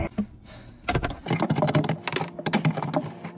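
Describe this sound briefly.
Irregular small clicks, knocks and scrapes of hand tools and fingers working on a faucet's mounting hardware under a kitchen sink.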